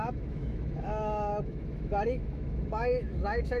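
Steady engine and road rumble heard inside a moving car's cabin, with a short, level-pitched vehicle horn beep about a second in.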